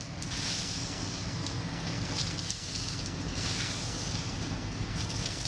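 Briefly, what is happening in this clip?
Steady hiss of rain and wind on a boat's deck, with the low drone of the boat's engine underneath.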